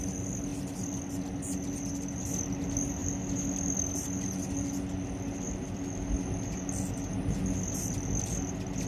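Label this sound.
hummingbird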